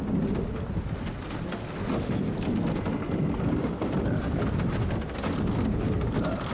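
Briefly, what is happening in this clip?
Boat hull breaking and grinding through thin floating ice, a loud, dense, continuous crackle.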